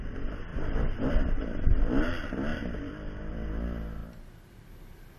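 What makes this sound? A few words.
dirt bike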